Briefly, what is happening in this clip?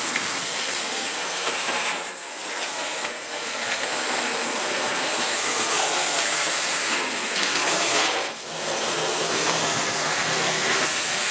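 Hornby OO gauge BR Standard 9F 'Evening Star' model locomotive running on the layout's track: the steady mechanical running of its small electric motor and wheels on the rails, swelling and fading in loudness.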